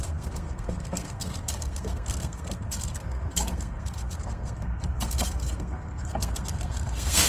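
Plastic wire nut being twisted onto two neutral wires: faint small clicks and scraping, over a steady low hum.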